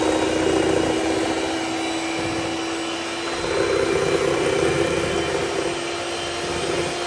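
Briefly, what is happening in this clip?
Electric hand mixer running steadily, its whisk beaters whipping eggs and sugar in a glass bowl. The motor hum creeps slightly higher in pitch as it goes.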